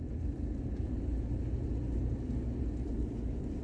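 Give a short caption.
Steady low rumble of a car on the move.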